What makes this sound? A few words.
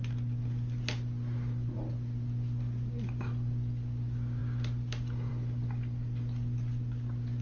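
wreath making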